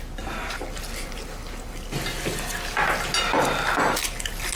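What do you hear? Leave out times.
Cutlery and crockery clinking at a meal table during hurried eating.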